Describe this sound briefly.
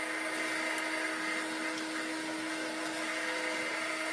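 Twin-shaft shredder running with a steady motor whine.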